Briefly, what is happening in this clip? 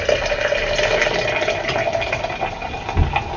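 Water poured from an electric kettle into a glass French press of coffee grounds, the pitch rising as the press fills.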